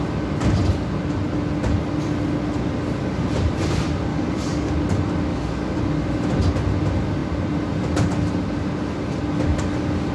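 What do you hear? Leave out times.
Steady hum of fast-food kitchen equipment with a constant tone, broken by scattered clicks and knocks of kitchen work.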